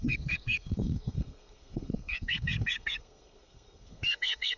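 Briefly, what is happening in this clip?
Osprey calling: five runs of about six short, sharp whistled chirps.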